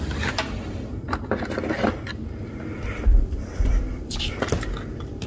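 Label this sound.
handling noise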